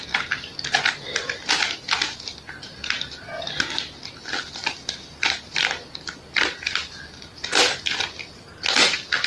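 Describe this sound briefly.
Plastic 3x3 Rubik's cube being scrambled by hand.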